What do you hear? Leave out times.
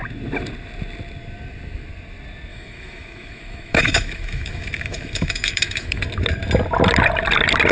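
Underwater sound picked up through a camera housing.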